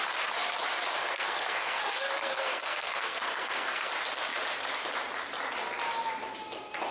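Audience applauding: dense hand-clapping that thins out and fades toward the end.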